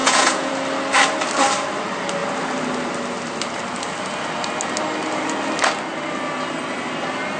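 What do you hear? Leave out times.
Feller buncher's engine running steadily while its cutting head saws through snow-covered spruce trees.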